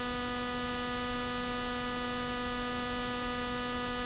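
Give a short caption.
Steady electrical hum on an old recording's soundtrack: a faint, unchanging buzzy tone with a row of overtones over light hiss.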